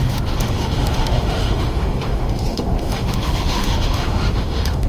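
Baitcasting reel being cranked to reel in a hooked channel catfish, with one sharp click about three seconds in.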